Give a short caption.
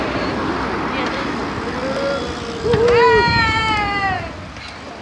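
Wind and road noise on a microphone moving with a group of cyclists.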